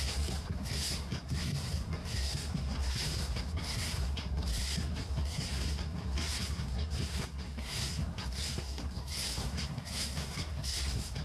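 Wet hands rubbing and shaping a clay pot on a turning potter's wheel, a soft swish about twice a second over a steady low rumble from the wheel.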